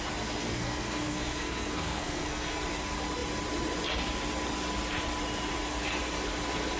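A steady, even hiss with a faint steady hum under it, unchanging throughout.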